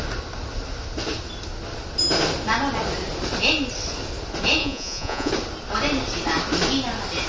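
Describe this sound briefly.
Keihin-Tohoku Line E233-series electric train running, heard from inside.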